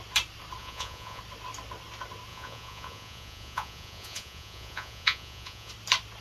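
A few sharp, isolated clicks, about six spread over several seconds, from a ratchet wrench snugging down the rocker shaft bracket bolts on a Mopar 360 V8. The bolts draw the rocker shaft down against the valve springs, opening some of the valves.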